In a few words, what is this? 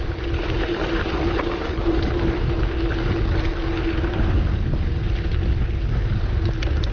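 wind noise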